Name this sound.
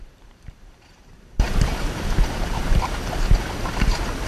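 horse hooves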